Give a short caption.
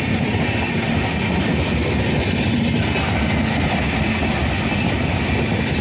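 Indian Railways express train passing at speed.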